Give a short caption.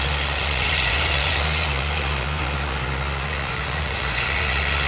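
Diesel engine of a timber forwarder running steadily as its hydraulic crane loads logs.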